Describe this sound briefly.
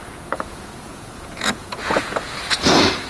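A few light clicks and knocks of handling.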